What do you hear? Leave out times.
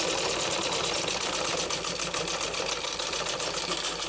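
Domestic sewing machine stitching a seam.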